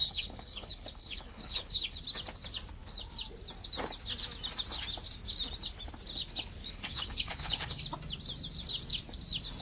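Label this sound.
chick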